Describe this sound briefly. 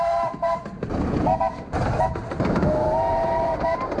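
Three-note chime steam whistle of a Romney, Hythe & Dymchurch Railway steam locomotive, sounded over and over in short and long blasts.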